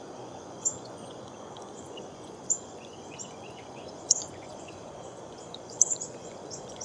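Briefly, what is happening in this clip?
Squirrel chewing and cracking seeds and peanut shells.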